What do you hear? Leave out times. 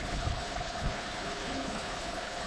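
Steady background noise: an even hiss with a constant, unchanging hum.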